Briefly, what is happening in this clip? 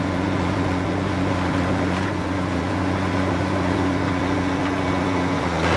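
Rexworks Maxigrind 460G grinder, driven by a Cat 3406 diesel, runs with a steady engine tone.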